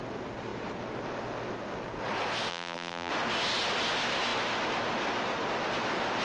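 Mobile bagging plant running: a loud, steady mechanical rush from the bagging machine and its conveyors, growing louder and hissier about two seconds in.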